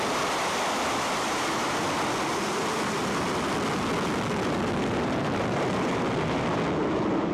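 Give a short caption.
English Electric Lightning's two Rolls-Royce Avon turbojets running at high power on the ground with reheat lit: a loud, steady jet roar.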